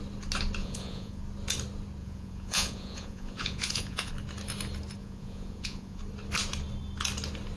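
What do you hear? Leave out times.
Scattered small metal clicks and taps from an Allen key and the grip-base CO2 screw of a Beretta M92A1 air pistol being tightened and handled.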